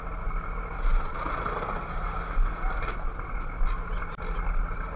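Boat engine running steadily at sea, with wind gusting on the microphone.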